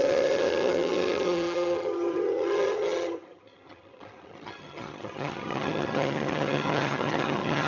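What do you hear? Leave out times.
Steam locomotive chime whistle sounding several notes at once in a long, long, short, long pattern, the grade-crossing signal. After the whistle stops, the passenger coaches roll past, their wheels clacking over the rail joints.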